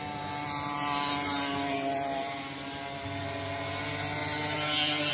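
Several racing moped engines running at high revs around the track, their whines overlapping at different pitches. The sound swells as machines pass, about a second in and again near the end.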